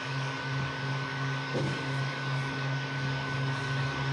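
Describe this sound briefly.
Creality Ender 3 V2 3D printer running a spiral vase-mode print: steady hum of its fans and stepper motors, with a slight pulsing and a thin high whine.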